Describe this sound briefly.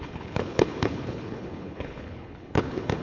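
Aerial fireworks display: shells bursting and launching.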